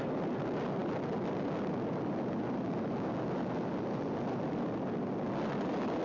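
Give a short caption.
Wind rushing over the microphone with road and engine noise while riding along at speed.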